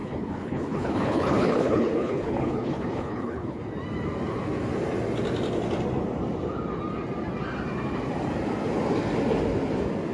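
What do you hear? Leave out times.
B&M floorless roller coaster train running along its steel track.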